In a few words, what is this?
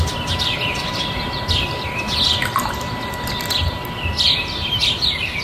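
bird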